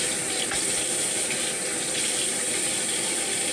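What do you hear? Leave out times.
Bathroom sink faucet running steadily while soap is rinsed off a face, with a few splashes from cupped hands.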